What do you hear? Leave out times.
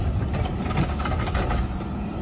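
Mack LR front-loader garbage truck running.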